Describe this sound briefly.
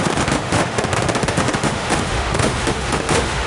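Kerala temple-festival fireworks (vedikkettu).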